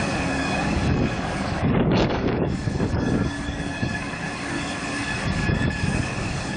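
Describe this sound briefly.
Passenger train running through a rail yard, heard from on board.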